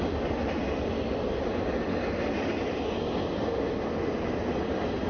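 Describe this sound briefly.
Freight train passing a grade crossing.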